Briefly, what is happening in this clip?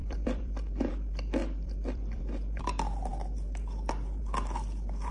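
Close-up chewing of soft wet chalk.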